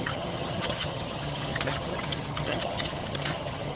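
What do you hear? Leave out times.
Cyclocross riders' shoes, tyres and bikes on dry, dusty dirt: scattered sharp clicks and crackles over a steady rushing background.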